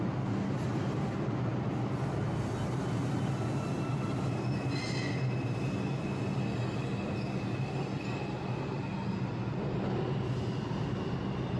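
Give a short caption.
New York City subway train running, with a steady loud rumble and rail noise.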